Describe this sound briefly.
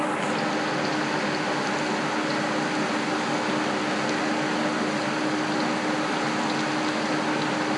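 Battered chicken pakoda pieces deep-frying in a kadai of hot oil.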